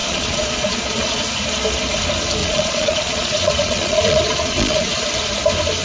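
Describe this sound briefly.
A water tap running steadily into a bathroom sink.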